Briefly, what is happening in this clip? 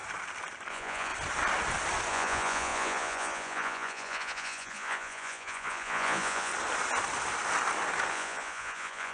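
Skis sliding and carving on wet snow: a steady hiss that swells and fades over and over as the skier turns.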